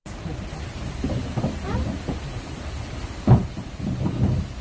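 Steady hiss of falling rain, with a few short low thuds; the loudest comes about three and a half seconds in.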